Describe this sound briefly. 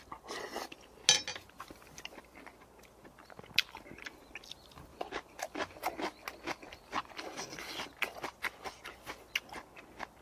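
Close-miked eating: a man chewing spoonfuls of rice and soup with many small wet smacks and clicks, and a few louder slurps from the spoon.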